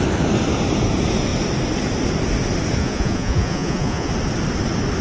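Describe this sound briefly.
Ocean surf breaking on the shore, with wind buffeting the microphone: a steady rushing noise without a break.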